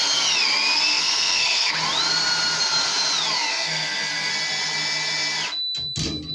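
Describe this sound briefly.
Virax battery press tool crimping a copper press-fit elbow.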